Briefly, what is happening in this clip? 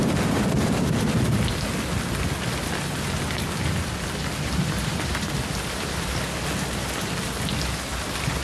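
A rumble of thunder over steady rain.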